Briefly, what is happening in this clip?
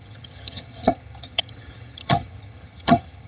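Meat cleaver chopping through raw chicken into a wooden cutting board.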